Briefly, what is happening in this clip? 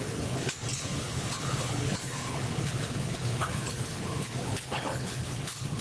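Chopped vegetables and rice frying on a teppanyaki steel griddle with a steady sizzle, and a metal spatula clicking and scraping on the hot plate at irregular moments.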